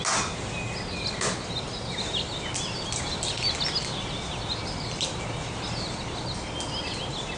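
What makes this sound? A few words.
birds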